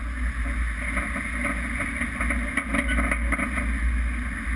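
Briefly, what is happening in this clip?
A ship's bow ploughing through heavy seas: a steady rush of wind and breaking water with a deep rumble, and frequent short splashes and knocks as spray strikes the camera.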